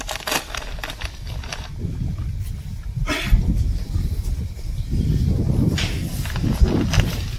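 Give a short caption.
Plastic nursery tube being cut and peeled off a fir sapling's root ball: scattered crackles and sharp clicks over a steady low rumble.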